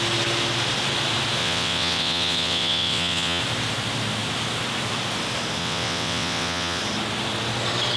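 Lakeside outdoor ambience: a steady, even hiss of the open air, with short bird trills about two seconds in and again near the end.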